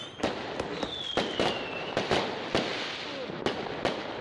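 Fireworks going off: a quick, irregular series of about a dozen sharp bangs over continuous crackling. About a second in, a whistle falls slowly in pitch for about a second.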